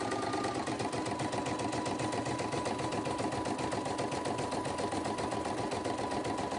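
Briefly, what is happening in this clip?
CNY computerized embroidery machine stitching a test design with gold thread after servicing.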